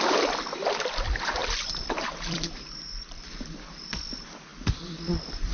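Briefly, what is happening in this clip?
Feet wading through a shallow stream, the water sloshing and splashing with each step.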